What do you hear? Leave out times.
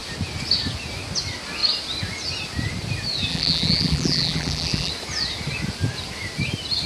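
Small birds chirping and calling over and over, many short quick high notes.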